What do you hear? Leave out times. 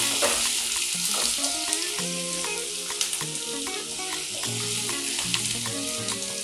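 Diced potatoes, onion and green chillies sizzling in hot oil in a non-stick kadai, with a steady hiss, while a wooden spatula stirs them, scraping and tapping against the pan now and then.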